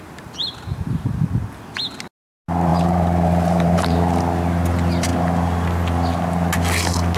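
Birds chirping faintly outdoors, then, after a cut, a car engine idling steadily with a low even hum, with a few sharp clicks near the end.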